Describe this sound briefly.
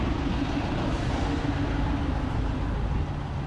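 City street traffic with buses driving past close by.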